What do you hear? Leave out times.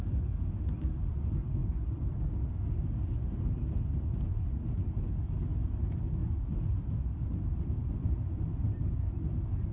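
Steady low rumble of an airliner's engines and rushing air, heard inside the passenger cabin during the climb after takeoff.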